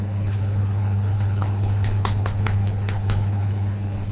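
A run of small, irregular clicks and ticks, a few a second and busiest mid-way, as pepper is added to the soup, over a steady low hum.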